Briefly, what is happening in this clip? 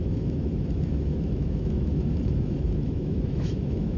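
Steady in-cabin noise of an Airbus A320 in flight: a deep, even rumble of engines and airflow heard from a window seat.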